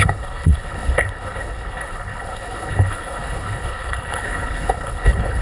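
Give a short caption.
Muffled underwater sound of moving water, a steady low rumble.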